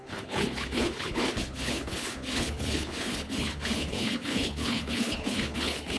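Metal-clad battery pack rubbed back and forth on coarse sandpaper in rapid, even strokes, sanding its casing to a brushed finish.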